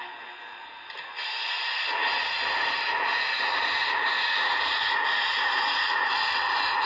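Broadway Limited Imports Big Boy model steam locomotive running, its onboard sound playing steady steam hiss and exhaust, growing louder about one and a half seconds in as it comes toward the microphone.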